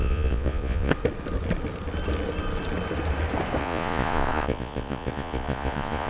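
Boosted Board electric skateboard rolling over the joints of a concrete sidewalk with a faint motor whine, and a steady wind rumble on the mic. A husky's paws patter alongside, and road traffic noise swells near the end.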